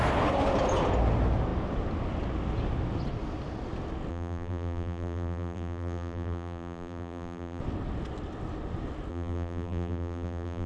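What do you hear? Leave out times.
City street traffic.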